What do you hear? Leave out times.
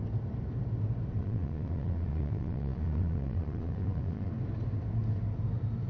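Inside a moving car's cabin: steady road and engine rumble while cruising on the highway.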